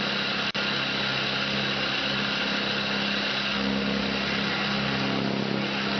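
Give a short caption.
Ultrasonic drilling machine running as its vibrating tool bit works through a glass block in abrasive slurry: a steady loud hiss with a low hum under it, unbroken throughout.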